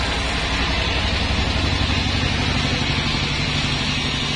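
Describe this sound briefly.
Large band sawmill running steadily: its drive hums with a constant low drone while the band blade hisses as it cuts through a wadang log.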